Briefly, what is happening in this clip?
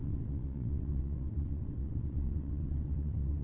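Cabin noise of a Boeing 737 MAX 8-200's CFM LEAP-1B engines at takeoff thrust, with the steady low rumble of the takeoff roll.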